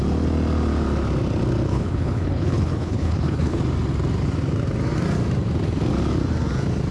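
Yamaha Banshee 350's twin-cylinder two-stroke engine running loudly through a DMC 916 aftermarket exhaust, its pitch swelling slightly a couple of times.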